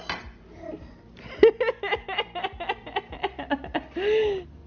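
A boy laughing in a quick run of 'ha-ha' pulses for about two seconds, then one short voiced sound just after.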